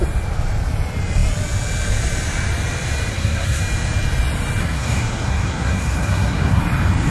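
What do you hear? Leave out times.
WLtoys V911 four-channel fixed-pitch micro RC helicopter in flight: its small electric motors and rotors give a steady high-pitched whine that shifts slightly in pitch as the throttle changes, over a low, uneven rumble of wind on the microphone.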